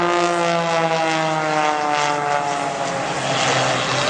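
Single-engine aerobatic propeller plane running through a display manoeuvre: a steady engine and propeller note whose pitch slides down over the first two seconds or so and then holds lower.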